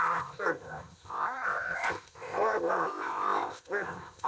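An animal held in a donkey's bite crying out in pain again and again. The cries are pitched and rise and fall, most of them short, with one longer drawn-out cry about one and a half seconds in.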